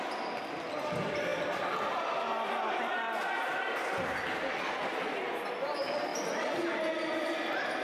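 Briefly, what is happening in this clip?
Futsal ball being kicked and bouncing on a hard sports-hall floor, a few sharp thuds in a large hall, with voices calling out over the play.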